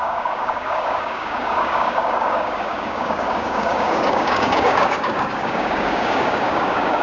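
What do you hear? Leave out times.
Main-line steam locomotive with a train of coaches approaching at speed and running past, growing steadily louder. It ends in the clatter of the coaches' wheels going by.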